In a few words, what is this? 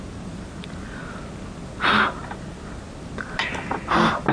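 breath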